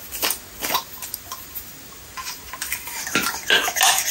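Slime being worked by hand, giving sticky clicks and pops: two faint ones early, then a louder run of clicks and crackles about three seconds in.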